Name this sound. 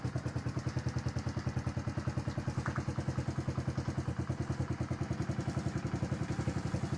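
motorcycle engine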